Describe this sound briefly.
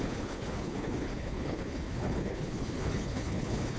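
Loud, steady wind noise on the microphone of a moving motorcycle, with the ride's road and engine noise underneath.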